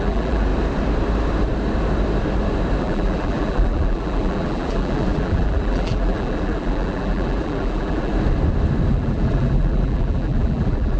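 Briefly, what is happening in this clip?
Road and engine noise heard inside a moving car's cabin: a steady low rumble of tyres and engine.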